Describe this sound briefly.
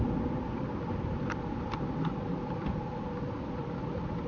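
Airbus A380's four Engine Alliance GP7200 turbofans on final approach at low thrust: a steady rumble with a steady hum tone running through it.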